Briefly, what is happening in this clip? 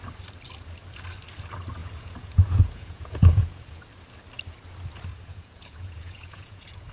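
Kayak paddling on open water: light splashing and dripping from the paddle strokes over a steady low rumble.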